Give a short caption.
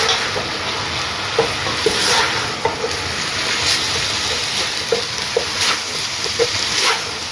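Chicken mince with onions and spices sizzling as it fries in a non-stick pan.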